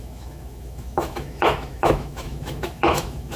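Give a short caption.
Chef's knife dicing mushroom stems on a plastic cutting board: quick runs of sharp knocks as the blade strikes the board.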